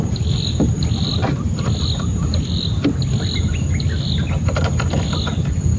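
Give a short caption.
Outdoor river ambience.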